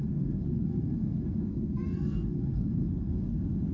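Steady low rumble of a jet airliner's cabin in flight, engines and airflow heard through the fuselage. About two seconds in, a brief high-pitched voice-like sound rises over it.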